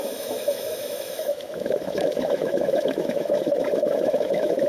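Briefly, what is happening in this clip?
Scuba diver breathing through a regulator underwater, five breaths in all. Each breath is a short hiss of inhaling.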